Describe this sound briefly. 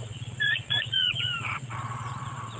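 Blue-breasted quail call played as a lure through a small portable speaker.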